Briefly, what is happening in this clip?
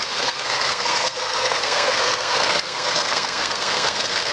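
O scale two-rail model train running on the layout's track: a steady rushing hiss of wheels on rail, dotted with many small clicks.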